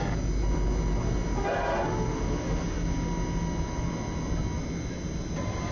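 CNC milling spindle running a 2 mm four-flute carbide end mill at about 10,000 RPM, milling brass: a steady hum, with a brief louder cutting noise about one and a half seconds in.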